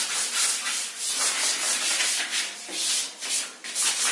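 Chalk being wiped off a blackboard, a dry rubbing noise in quick back-and-forth strokes, a few per second.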